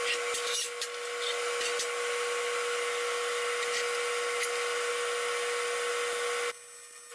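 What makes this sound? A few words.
welding arc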